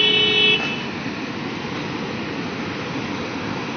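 Fast-flowing canal water rushing out through culverts under a bridge, a steady rush. A vehicle horn honks once, for under a second, at the start and is the loudest sound.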